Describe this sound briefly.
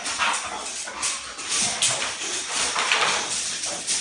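Wire dog crate rattling and clanking as a dog wriggles out under its edge, with scraping and bumps against the floor.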